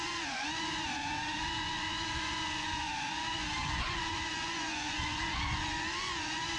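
Ducted 3.5-inch propellers and motors of a GEPRC CineLog35 FPV cinewhoop drone running in fast flight, a loud, steady buzzing whine that rises and dips slightly in pitch as the throttle changes. It is heard from the GoPro mounted on the drone, with a low rumble of prop wash under it.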